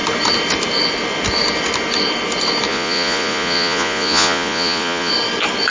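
Computer keyboard keys being typed, a dozen or so separate clicks at an uneven pace, with two louder presses near the end.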